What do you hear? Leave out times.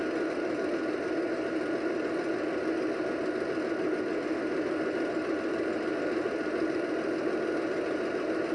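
Diesel train engine running with a steady drone as the train approaches.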